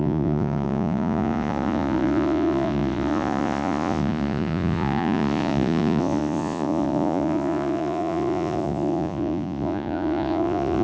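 A BMW M3 E36 rally car's straight-six engine at full throttle, driving past. Its note climbs and drops repeatedly with gear changes and lifts off the throttle through the turn.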